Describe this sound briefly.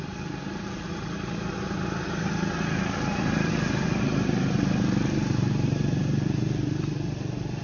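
A motor vehicle engine passing by.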